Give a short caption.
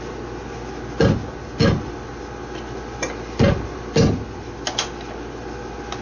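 Hand patting the turned face of a large maple bowl blank on a stopped lathe: two pairs of sharp slaps.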